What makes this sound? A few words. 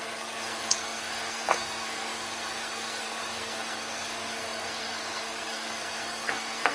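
mixer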